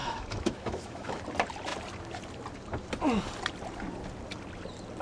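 Water splashing and sloshing at a boat's side, with scattered knocks and clicks, as a large snook is lifted out of the water on a lip-grip scale. A louder splash comes at the start and another near the end.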